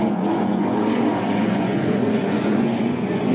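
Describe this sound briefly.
Offshore racing powerboat engines running at speed, several engine notes overlapping and rising and falling in pitch as the boats pass.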